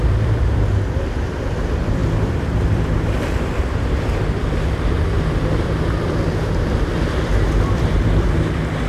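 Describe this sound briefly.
Large sportfishing boat's inboard engines running with a steady low drone as it powers through choppy inlet water, with waves and wind noise on the microphone.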